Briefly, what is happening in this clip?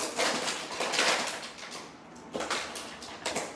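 A beagle chewing and shoving an empty plastic bottle across a tile floor: irregular crackling and crinkling of the plastic, with clatters as the bottle knocks on the tiles.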